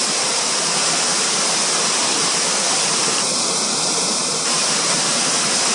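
Steady, even hiss of outdoor background noise, with no distinct events; the beetle itself is not heard.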